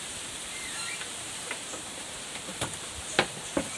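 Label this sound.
bamboo poles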